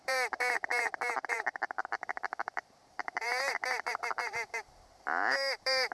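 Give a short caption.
A hand-blown duck call worked by a hunter to lure ducks, sounding loud strings of quacks.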